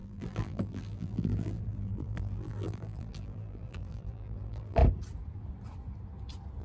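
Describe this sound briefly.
Someone getting out of a car: handling and rustling noise with small clicks and keys jangling over a low steady hum.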